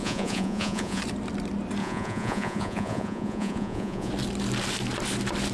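Gloved hands handling dried laver (gim) sheets: plastic gloves and seaweed rustling and crinkling, with a few sharp clicks near the end, over a steady low hum of kitchen equipment.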